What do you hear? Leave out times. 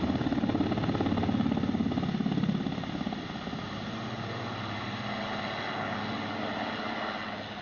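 Super Puma twin-turbine military helicopter taking off: steady turbine and rotor noise that grows louder as it lifts off and climbs.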